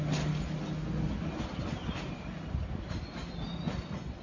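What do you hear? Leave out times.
Class 483 electric train (ex-London Underground 1938 tube stock) pulling away: steady motor whine and a few clicks of wheels over rail joints, fading as it recedes into the distance.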